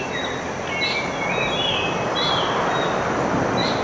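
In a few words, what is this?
surf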